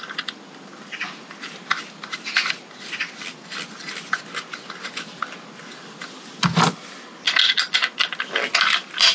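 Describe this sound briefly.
Light clicks and taps of small parts and hand tools being handled.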